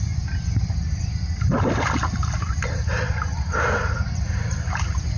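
Water splashing in short bursts, about four times, as a free-diver surfaces and moves at the river's surface, over a steady high chirring of insects.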